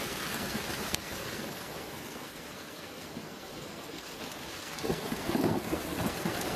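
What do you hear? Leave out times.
Steady rain falling on a wooden porch and yard.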